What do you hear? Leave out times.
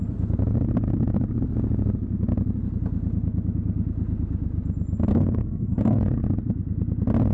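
Triumph Scrambler 1200 XC's 1200 cc parallel-twin engine running at low revs while the bike creeps through slow traffic.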